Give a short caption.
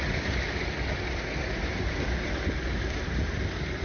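Heritage diesel multiple unit's underfloor diesel engines idling at a platform: a steady low rumble.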